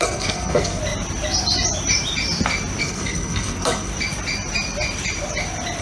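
A few light clicks of a metal spoon against ceramic bowls and a plate as food is served, over a steady background of insects and birds chirping.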